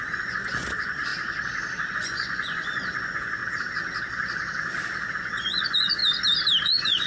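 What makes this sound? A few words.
songbird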